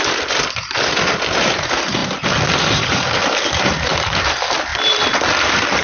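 Plastic crinkling and rustling as LED bulb parts are handled, with scattered small clicks and taps of plastic.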